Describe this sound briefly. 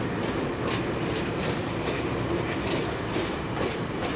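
Stainless-steel passenger cars of VIA Rail's Canadian rolling slowly through a siding, wheels clicking over the rail joints in a steady clickety-clack, with a few short high-pitched squeals from the wheels.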